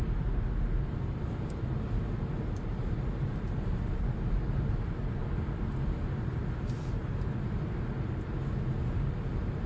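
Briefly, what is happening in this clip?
BMW 520d (G60), a four-cylinder diesel, driving along.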